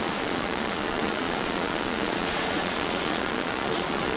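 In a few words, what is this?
noise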